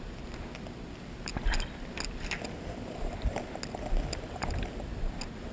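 Footsteps and the clicking and knocking of carried gear as an airsoft player walks with a rifle, with irregular sharp clicks and a few dull thumps.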